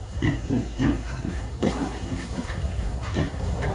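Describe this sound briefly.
A pen of two-month-old weaner pigs grunting: many short, separate grunts throughout, with a few louder, sharper calls, over a low steady rumble.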